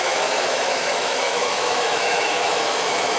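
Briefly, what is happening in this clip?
Large handheld hair dryer switched on and running steadily, blowing wet acrylic paint across a canvas in a Dutch pour to spread it into petals.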